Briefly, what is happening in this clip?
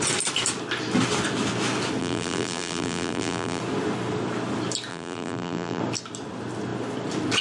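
Someone eating tandoori chicken on the bone.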